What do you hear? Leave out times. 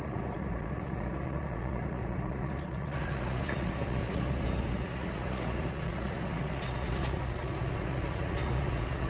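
Kenworth T880 semi truck's diesel engine running steadily as the rig pulls a loaded lowboy trailer along a rough dirt road.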